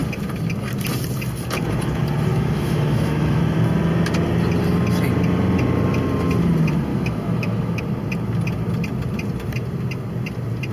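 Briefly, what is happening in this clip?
Car engine and road noise from inside the cabin.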